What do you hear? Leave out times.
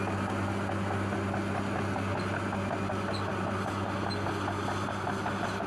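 Komatsu D65PX crawler dozer's diesel engine running steadily under load as the blade pushes soil, with a fast, even clatter of its steel tracks over the engine sound.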